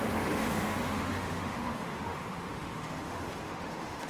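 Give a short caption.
Motor vehicle noise.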